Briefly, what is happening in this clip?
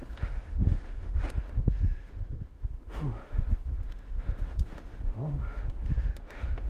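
Mountain bike riding over a bumpy dirt trail: a continuous rattle and knocking of the bike with tyre noise, under a steady low rumble of wind on the camera microphone.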